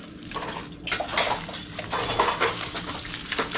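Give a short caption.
Pans, dishes and cooking utensils knocking and clinking at irregular moments.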